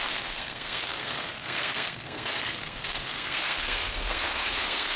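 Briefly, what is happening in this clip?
A tarp and a foil survival blanket being handled and spread out, rustling and crinkling.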